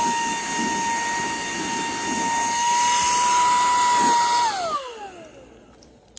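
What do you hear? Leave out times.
Small cordless handheld crumb vacuum running with a steady high whine.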